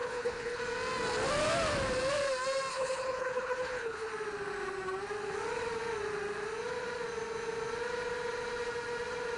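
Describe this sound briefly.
Racing quadcopter's brushless motors and propellers whining steadily, heard from on board, the pitch wavering up and down with throttle. Four short surges of rushing noise come through the whine.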